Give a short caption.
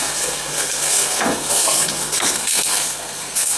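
Hands handling a black plastic tube unit on a timber aquarium stand: scattered light clicks, knocks and rustles of plastic against plastic and wood as it is fitted into its clamp.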